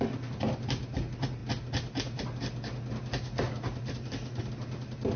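Broad cleaver-style knife chopping garlic cloves on a wooden cutting board: a quick, irregular run of knife strikes on the board, with a few louder chops standing out.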